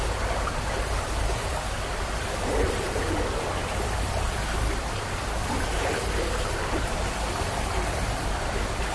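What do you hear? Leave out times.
Steady rushing noise like running water, over a low rumble.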